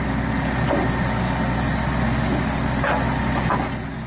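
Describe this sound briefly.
Diesel engine of a grapple truck running steadily while it powers the Prentice knuckle-boom loader's hydraulics, with a few sharp clanks as the grapple works over the steel rails.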